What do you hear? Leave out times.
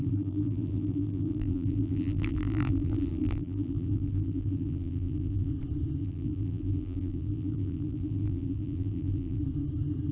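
Steady low cabin rumble of an Airbus A321ceo airliner in descent, engine and airflow noise heard at the window seat, with a constant hum.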